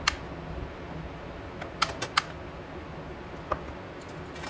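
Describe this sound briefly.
A handful of light clicks from a steel spoon as cold butter slices are scooped and set on bread in a non-stick pan.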